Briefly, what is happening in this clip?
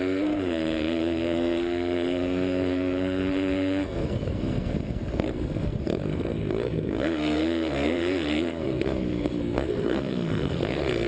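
Pit bike engine heard from the rider's helmet, revving up and dropping back again and again through the gears and corners.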